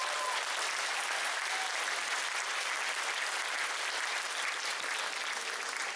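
Audience applauding, the clapping easing off a little near the end.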